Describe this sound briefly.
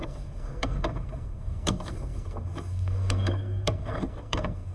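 Scattered clicks and knocks of a long-handled ratchet straining on a tight Torx 50 seat-belt anchor bolt that is held by blue thread locker.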